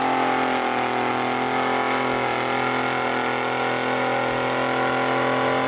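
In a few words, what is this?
tractor engine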